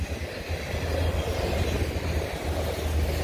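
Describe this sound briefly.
Freight train of enclosed autorack cars rolling past.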